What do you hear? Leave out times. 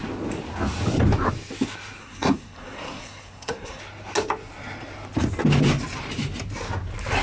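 Intermittent handling noises as a hand works a ribbed (6-rib poly-V) accessory belt onto the engine's lower pulleys: scattered clicks, knocks and rubbing, with a few sharper knocks spread through.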